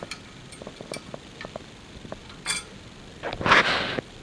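Small scattered clicks and clinks of metal being handled, then, about three and a half seconds in, a louder rustling rattle lasting under a second as a thin piece of 18-gauge sheet steel is picked up.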